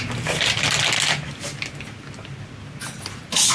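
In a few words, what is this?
piping bag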